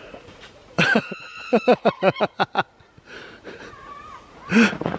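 A person laughing in a quick run of short "ha" bursts starting about a second in, then a brief loud vocal cry near the end.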